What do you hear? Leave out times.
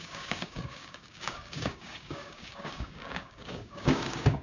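Clear plastic wrapping on a parcel crinkling and tearing as a knife cuts it open, in a run of irregular crackles and rips.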